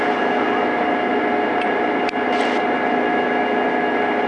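A steady hum and hiss holding several constant tones, with one brief click about halfway through.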